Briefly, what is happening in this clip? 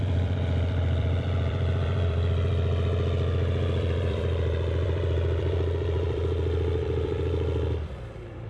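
John Deere 4440's turbocharged six-cylinder diesel running hard under full load as the tractor pulls a weight sled, with a steady heavy drone.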